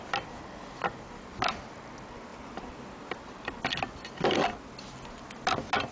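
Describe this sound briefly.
Antique cast-iron sewing-machine hand crank knocking and clinking as it is handled against its wooden base: about a dozen irregular sharp taps.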